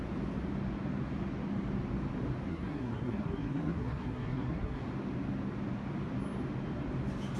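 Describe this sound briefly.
New York City subway train running through the station: a steady loud rumble with the wheels clicking over the rails.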